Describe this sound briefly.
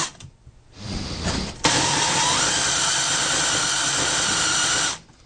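Rotary tool spinning a sandpaper cone against the aluminium cylinder, chamfering the port edges so the piston rings won't snag.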